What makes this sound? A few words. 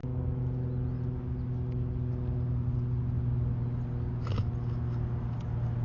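engine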